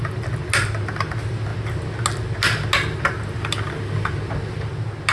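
Metal spoon clinking and tapping against a ceramic bowl while mashing butter into minced garlic: irregular sharp clicks, a few louder ones near the middle.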